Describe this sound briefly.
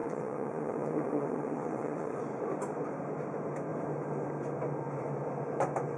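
Cabin noise of a Super Kamui limited express electric train running on the rails.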